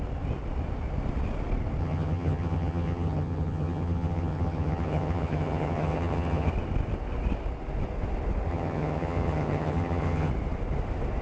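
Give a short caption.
Yamaha Tracer 9 GT's 890 cc three-cylinder engine running steadily while riding, under heavy wind rumble on the helmet camera's microphone.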